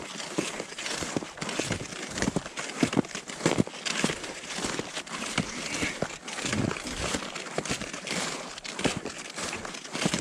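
Skis sliding and crunching over packed snow, with many irregular short crunches and scrapes.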